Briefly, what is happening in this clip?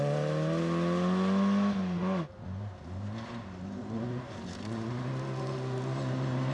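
Rally cars driven hard on loose gravel, one after another. Their engines rev up and drop through gear changes as each car comes in and passes, with tyre and gravel noise.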